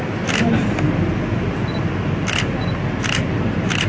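Camera shutter clicks, four in all at irregular spacing, over a steady low room noise.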